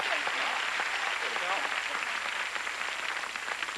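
Studio audience applause, a steady dense patter of many hands, with faint voices under it.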